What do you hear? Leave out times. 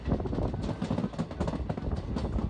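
Train heard from aboard a moving carriage: a steady rumble with repeated wheel clicks and clatter as the wheels run over the rail joints.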